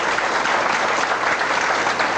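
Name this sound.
applause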